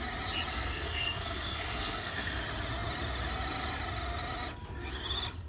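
Small electric RC scale off-road trucks driving through sand: a steady whine from their motors and gearboxes over a rasping scrape of tyres in sand. The sound cuts out briefly twice near the end.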